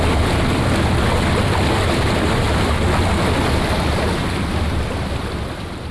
泰和橫堤路閘, Taimali Township, Taitung County - Agricultural irrigation channel
Agricultural irrigation channel, Water sound
Binaural recordings, Sony PCM D100+ Soundman OKM II